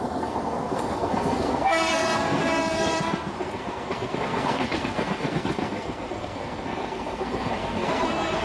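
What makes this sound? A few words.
train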